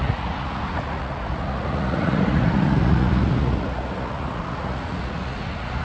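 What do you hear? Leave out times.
Road traffic on a city avenue.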